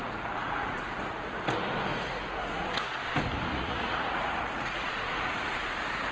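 Ice hockey play heard from rinkside: a steady wash of skates on ice and rink noise, with sharp clacks of sticks and puck about one and a half and two and a half seconds in and a low thump just after.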